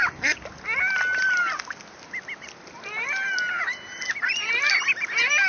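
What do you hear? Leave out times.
Young mallard ducklings peeping in many short, high calls.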